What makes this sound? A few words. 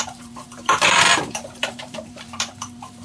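dishes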